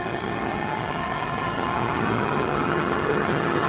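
Automatic brushed car wash equipment running: a steady mechanical hum of motors and pumps over a wash of spraying water, slowly growing louder, with a faint rising whine over the last couple of seconds.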